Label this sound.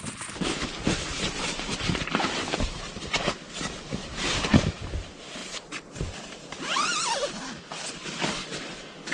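fabric rustling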